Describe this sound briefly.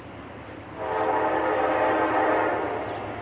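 Norfolk Southern GE C40-9W diesel locomotive's air horn sounding the grade-crossing signal as it approaches: two long blasts, a short one, and a final long one. After the last blast the locomotive runs by, and the double-stack intermodal cars follow with a steady clickety-clack of wheels over the rails.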